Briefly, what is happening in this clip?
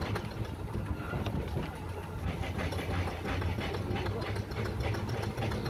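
Foden steam wagon under way: a fast, continuous run of exhaust beats and mechanical clatter over a low rumble.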